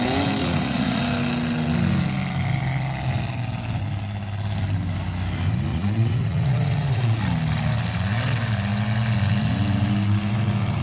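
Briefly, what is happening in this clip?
Several compact demolition derby car engines running together. They rev again and again, their pitches rising and falling as the cars accelerate and back off, over a steady low drone.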